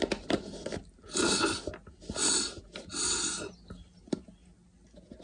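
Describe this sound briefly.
Slurping a frozen chocolate-banana drink through a straw from a plastic cup, in several loud sucking bursts as the cup runs nearly empty, with crackling and scraping of the plastic cup and straw in between.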